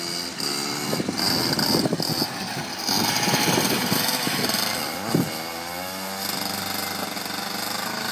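Go-kart engine running as the kart drives by, louder about one and a half to four and a half seconds in, then a rise in pitch as it revs up and holds a steady run.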